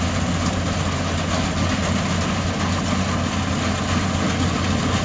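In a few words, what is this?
combine harvester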